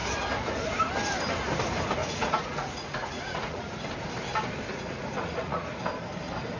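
Peppercorn A1 Pacific steam locomotive 60163 Tornado passing with its train: a steady running noise with scattered sharp clicks of wheels over rail joints.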